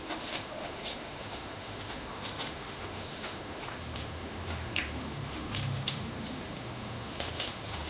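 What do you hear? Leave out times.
Fingers mixing white rice with fried fish and greens on a plate: soft, wet squishing with many small, irregular sticky clicks.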